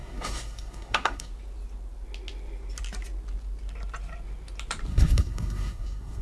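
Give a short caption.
Scattered light clicks, taps and creaks from someone moving through a derelict wooden cabin, over a steady low hum.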